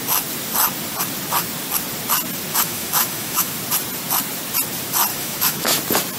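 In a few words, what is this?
pen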